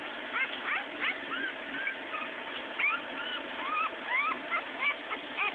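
Young puppies whimpering: faint, short, high squeaks that rise and fall, a few a second.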